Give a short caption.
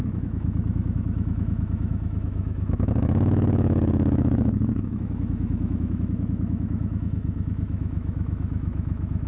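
Triumph Scrambler 1200 XC's parallel-twin engine running at low speed, with about six short throttle openings that each rise and fall in pitch.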